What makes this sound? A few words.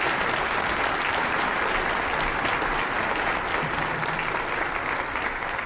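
applause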